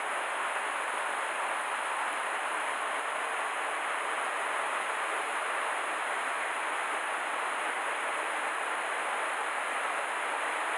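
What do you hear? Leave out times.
Mountain stream rushing over rocks, a steady, even rush of water.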